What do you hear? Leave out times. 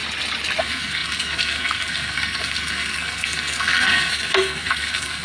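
Water trickling steadily.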